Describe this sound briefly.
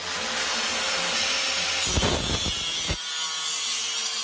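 Angle grinder with a cutting disc slicing through metal drywall studs: a steady motor whine under the hiss of the disc biting the metal.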